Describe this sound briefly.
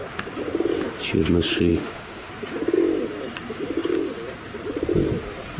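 Domestic pigeons cooing close by.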